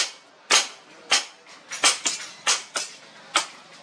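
Hand hammer striking red-hot brake-disc steel on a post anvil: a steady run of sharp blows, roughly one every half second, as the blade is forged.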